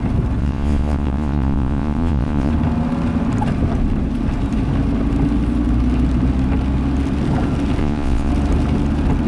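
Car cabin noise while driving on a wet road in rain: a steady low engine drone with tyre hiss.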